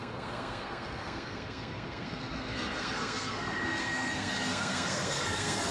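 Twin-engine jet airliner on landing approach passing low overhead. The jet noise grows louder in the second half, with a high whine over the rush.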